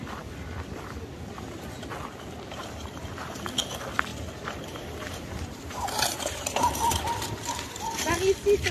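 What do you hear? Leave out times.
Outdoor park ambience: passersby talking and footsteps on a gravel path, with scattered light clicks.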